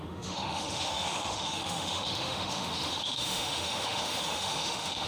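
Masala-marinated fish frying in hot oil: a steady sizzle that swells about half a second in and then holds even, with a light crackle.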